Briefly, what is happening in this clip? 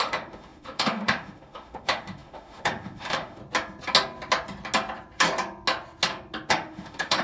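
A hand tool working metal at the hub and shaft of a furnace blower's squirrel-cage wheel.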